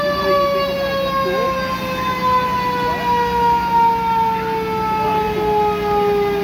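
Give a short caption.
A fire truck's mechanical siren slowly winding down, its wail falling steadily in pitch throughout.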